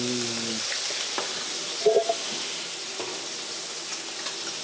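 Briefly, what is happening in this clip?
Steady frying sizzle from food cooking on the stove, with a few sharp knife taps on a wooden cutting board as boiled boar meat is chopped.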